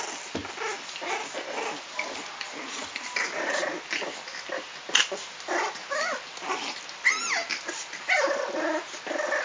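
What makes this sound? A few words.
puppy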